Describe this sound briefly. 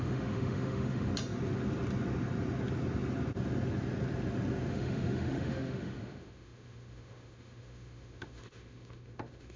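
Whole shell-on shrimp frying with minced garlic in a stainless steel skillet, a steady sizzle.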